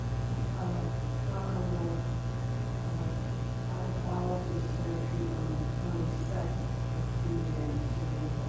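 Steady low electrical mains hum from the sound system, with faint distant speech coming and going.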